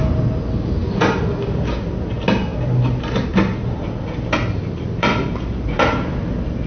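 Hand metal snips cutting a thin metal sheet: about ten short, sharp snips at uneven intervals, roughly one a second or a little faster.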